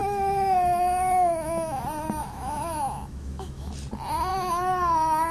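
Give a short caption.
Young baby fussing.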